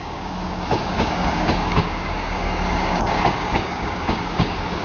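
GWR Class 158 diesel multiple unit passing at close range: steady rushing noise and a low engine drone, with repeated sharp clicks of the wheels over rail joints.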